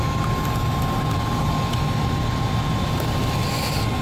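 Steady low room hum with a faint constant high tone, and a few faint light clicks from small fiber-optic connectors and the handheld tester being handled.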